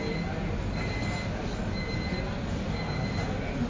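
Steady low rumble of a shop interior, with faint voices in the background and a thin high whine that comes and goes.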